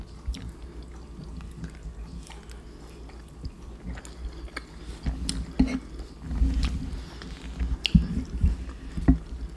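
Close-miked chewing of soft, saucy macaroni and cheese: wet, squishy mouth sounds with small clicks, heavier in the second half.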